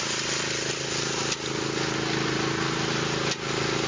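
Small petrol engine of a walk-behind power trowel running steadily at work speed, with two brief dips in the sound about two seconds apart.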